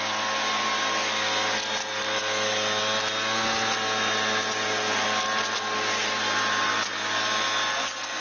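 Mini cotton picker running steadily: a constant motor note over a steady rushing hiss, with a few brief clicks as the picking wand is worked among the cotton plants.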